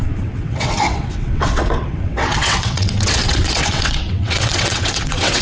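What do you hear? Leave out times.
Cardboard packaging and plastic wrapping being handled: boxes sliding and tapping, and plastic crinkling in a series of short bursts.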